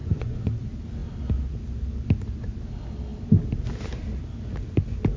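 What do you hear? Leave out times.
Scattered faint taps and clicks of a stylus on a tablet's glass screen during drawing, over a low, uneven hum.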